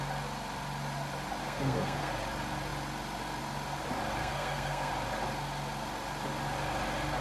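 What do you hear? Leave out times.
Electric cigarette-rolling machine running steadily, its motor and filling mechanism cycling in an even, repeating pulse with a constant hum.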